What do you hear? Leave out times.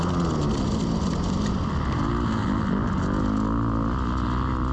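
Motocross bike engine, loud, revving up and down over and over as it is ridden hard.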